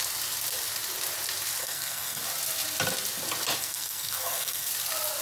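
Okra stir-fry with onions still sizzling steadily in a hot nonstick wok just off the flame. A spatula scrapes and taps against the pan a few times as the okra is stirred and scooped.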